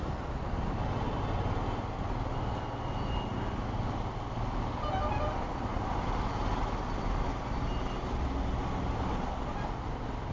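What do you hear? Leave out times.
Royal Enfield Himalayan BS6's 411 cc single-cylinder engine running at road speed, mixed with steady wind rush and surrounding traffic.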